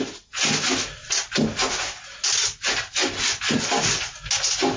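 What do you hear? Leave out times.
A hand scoop scraping and digging through gritty potting compost in a galvanised metal bucket, in a quick, irregular run of strokes.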